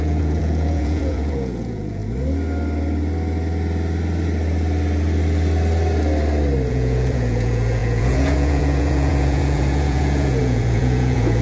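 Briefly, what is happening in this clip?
Diesel engine of a Manitou truck-mounted forklift running steadily, its revs dipping briefly and coming back up several times.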